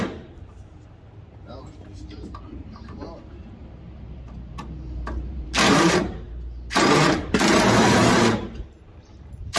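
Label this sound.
power drill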